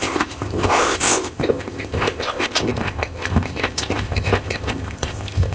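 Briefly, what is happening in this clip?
Close-miked eating of strawberry cream cake: chewing and mouth sounds with many sharp little clicks as big forkfuls are bitten off and eaten.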